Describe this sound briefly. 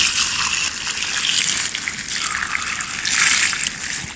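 Milk being poured onto a tree trunk, splashing and trickling down the bark.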